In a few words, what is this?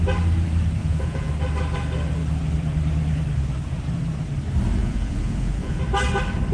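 car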